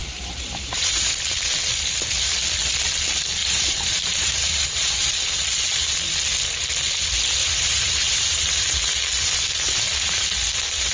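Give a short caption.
Pieces of mrigal carp frying in hot oil in an iron wok.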